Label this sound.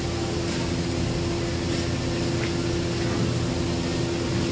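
machine hum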